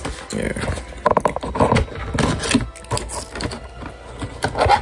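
A plastic water bottle handled close to the microphone: a run of irregular crinkles, clicks and knocks.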